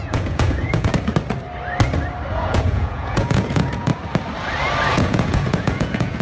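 Aerial firework shells bursting overhead in a rapid, irregular string of sharp bangs, at times several a second, with a hiss swelling about five seconds in.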